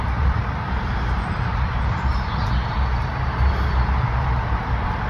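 Steady low rumble with a faint hiss: the background of a quiet church interior picked up by a handheld phone microphone, with no distinct events.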